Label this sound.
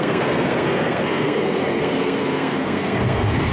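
aircraft engine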